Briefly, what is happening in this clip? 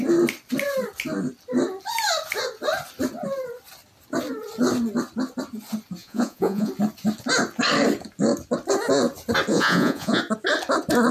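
Three-week-old puppies playing: small growls, whimpers and squeaky yips throughout.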